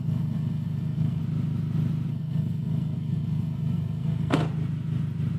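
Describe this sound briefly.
Loud race-prepped Toyota Camry engine idling steadily.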